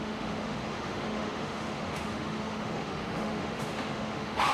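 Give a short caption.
Steady hum and fan noise of a mold laser welding machine running.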